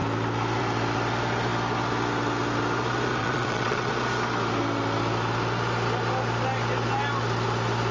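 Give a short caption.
Engine of a Case skid-steer loader running steadily under load while it lifts pallets of bee boxes.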